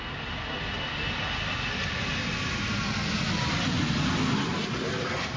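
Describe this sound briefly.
Lockheed F-117A Nighthawk's two non-afterburning General Electric F404 turbofan engines at take-off power as the jet rolls and lifts off.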